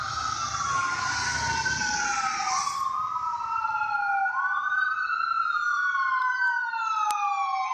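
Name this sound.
siren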